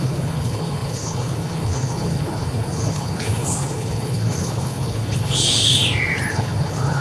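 Outdoor ambience: scattered short high chirps from small animals over a steady low hum. About five and a half seconds in, one louder high-pitched call drops in pitch over less than a second.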